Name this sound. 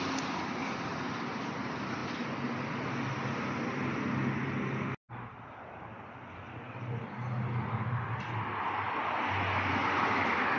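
metro train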